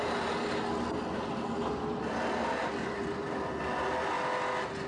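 Dodge pickup truck driving slowly, heard from inside the cab: engine and road noise, steady and loud, easing off slightly near the end.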